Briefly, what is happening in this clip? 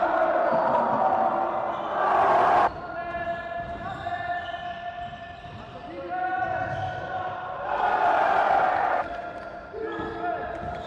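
Basketball game sound in an echoing sports hall: a ball bouncing on the court and players' voices calling out.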